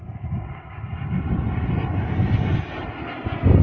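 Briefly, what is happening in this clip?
Radio-controlled model aircraft flying overhead while it trails smoke. Its engine sound grows louder and slowly shifts in pitch as it passes.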